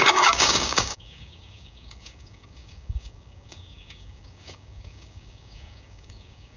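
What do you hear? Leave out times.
Small metal spade digging into loose forest soil and dry leaves: scraping, crunching strokes.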